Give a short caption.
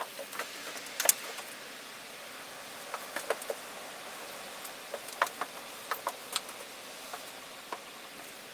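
Scattered light clicks and taps, a few at a time, over a steady hiss: small objects handled while painting.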